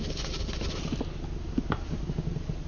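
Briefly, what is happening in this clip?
A plastic scoop scraping and tapping as powder is scooped and tipped into a plastic shaker cup, with scattered light clicks.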